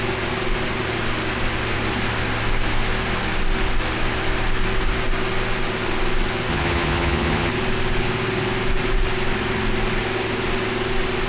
Sound effects > Objects / House appliances
Two electric fans in a garage. Recorded with a TASCAM DR-70D with external sE7 mics.
fans, garage